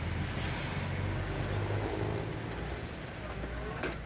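A steady low rumble of vehicle noise, then two sharp clicks near the end as the metal roof-rail mounting clip is worked in the Toyota Innova's roof channel.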